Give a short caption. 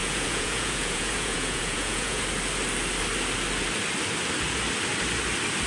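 Stream water rushing and cascading over rock slabs at a waterfall: a steady, unbroken rushing.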